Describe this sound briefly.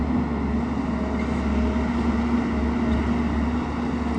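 JCB NXT 205 tracked excavator's diesel engine running steadily under load while the machine digs a trench in dry, stony earth, a constant drone with small shifts in pitch and a few faint knocks.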